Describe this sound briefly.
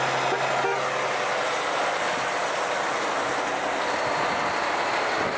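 Fire engines going by.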